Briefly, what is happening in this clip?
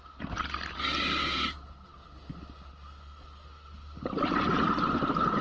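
Scuba diver breathing underwater through a regulator: short hissing inhalations alternating with long, loud bursts of exhaled bubbles, about two breath cycles.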